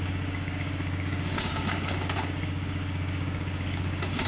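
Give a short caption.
Go-kart's small engine idling steadily, with a few sharp clicks.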